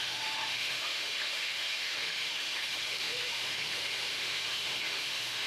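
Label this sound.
frying chicken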